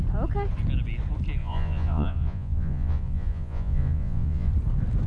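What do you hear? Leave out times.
Wind buffeting a helmet-camera microphone as a horse travels over grass.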